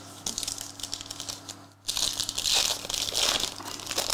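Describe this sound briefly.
22-23 Revolution foil basketball cards sliding and rubbing against each other in the hands as they are flipped through, a dry rustling and crinkling.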